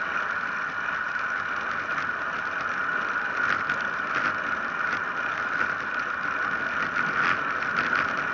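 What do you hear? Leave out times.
Road bike coasting downhill on asphalt: a steady rush of wind on the microphone and tyre noise, with a constant high buzzing tone and a few sharp clicks scattered through.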